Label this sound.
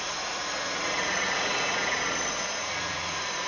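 rotary polisher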